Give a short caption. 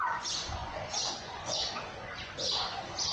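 Indian ringneck parakeet calling.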